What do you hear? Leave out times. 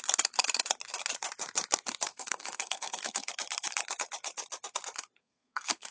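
Lipstick tubes handled close to the microphone: long fingernails tapping and scratching on the tubes in rapid clicks.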